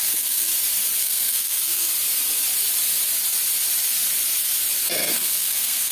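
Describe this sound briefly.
Chopped ash gourd sizzling in hot mustard oil in a pan, with a spatula scraping and knocking against the pan as it is stirred.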